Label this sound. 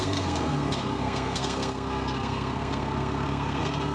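vehicle engine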